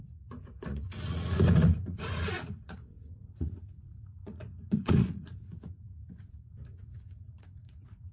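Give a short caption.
Irregular knocks, clunks and rattles of tools and equipment being handled.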